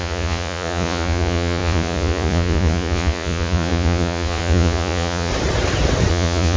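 Steady wind noise buffeting a handheld phone's microphone, a rushing hiss with a heavier low rumble.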